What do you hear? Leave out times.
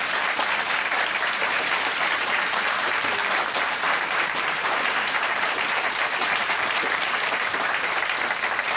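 Audience applauding.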